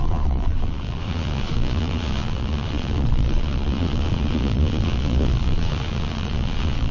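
Car driving on a wet road in rain and strong wind, heard from a dashcam inside the car: a loud, steady low rumble of wind buffeting the microphone, with tyre spray hiss.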